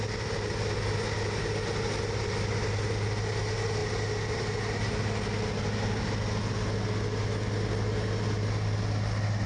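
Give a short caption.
Asphalt milling machine running steadily while it cuts the road surface: a constant heavy diesel drone with a continuous grinding noise from the cutting drum and conveyor.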